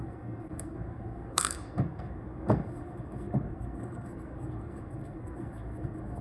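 About four small sharp clicks and taps from a screwdriver working screws on an Avid SC48 mixing console's fader panel, the loudest about one and a half seconds in. A steady low hum runs underneath.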